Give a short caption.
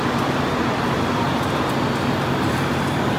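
Steady hum and rumble of a busy metro platform, with a constant low hum and an even level throughout.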